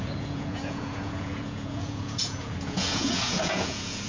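Bus engine idling, heard from inside the cabin by the front doors. About two and a half seconds in there is a sharp click, then a burst of compressed-air hiss with a couple of clunks.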